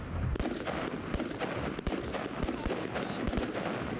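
Bonfireworks Colorfull Thunder Tail firework going off: a steady hissing crackle of shots rising, broken by about a dozen sharp, irregular bangs as they burst.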